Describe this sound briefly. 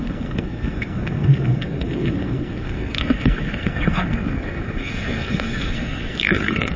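Underwater hiss of a scuba dive, broken by irregular bursts of a diver's exhaled regulator bubbles.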